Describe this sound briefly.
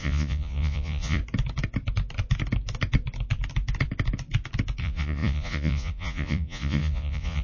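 Continuous fast typing on a stock Machenike K500F mechanical keyboard with translucent polycarbonate OEM-profile keycaps: a dense stream of key strokes.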